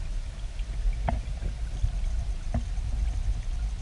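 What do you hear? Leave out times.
Flowing river water heard underwater: a steady low rumble of current, with a few faint sharp clicks scattered through it.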